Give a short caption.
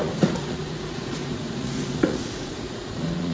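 A few small clicks and knocks from handling a salt container and measuring spoon while measuring salt for soda bread.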